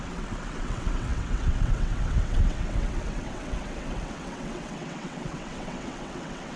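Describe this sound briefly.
Steady rushing-water noise from a large aquarium's water circulation and filtration.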